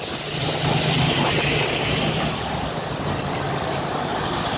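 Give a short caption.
Street traffic.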